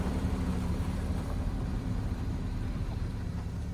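Old flat-fender Jeep's engine running steadily at low revs as it crawls through deep snow.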